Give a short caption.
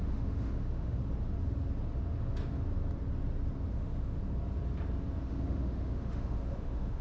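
Car ferry's engines running steadily, a low rumble with a constant hum, heard from the open deck, with a few faint clicks.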